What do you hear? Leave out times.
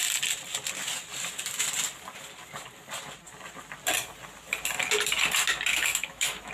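A metal ladle stirring and scooping green mussels in a pot, the shells clattering and clinking against each other and the pan in quick, irregular knocks.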